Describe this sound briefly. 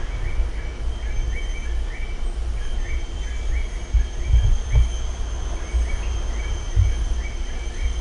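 Rainforest insect chorus: a steady high-pitched drone of several held tones.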